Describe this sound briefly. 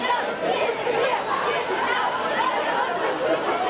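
Large marching crowd chattering, many voices talking at once in a steady, continuous hubbub.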